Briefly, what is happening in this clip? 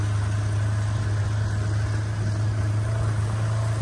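A vehicle running with a steady low hum as it moves slowly.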